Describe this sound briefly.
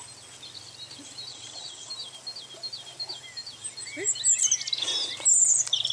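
Alaskan Malamute whining in short high calls that slide in pitch, on and off.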